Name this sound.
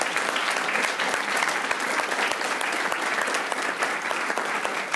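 applause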